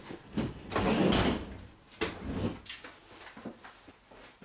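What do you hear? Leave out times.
Handling noises: irregular clunks, knocks and scraping as a desktop computer case is moved and set down on a desk.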